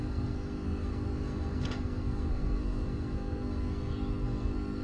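Steady electrical mains hum, a buzzing tone made of many even, unchanging pitches over a low rumble, with a faint short click about two seconds in.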